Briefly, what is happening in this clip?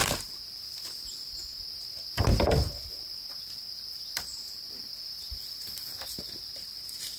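Insects chirring steadily at one high pitch.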